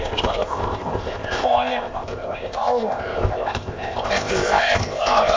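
A basketball bouncing on a court, a few short thuds amid the voices and shouts of players and onlookers.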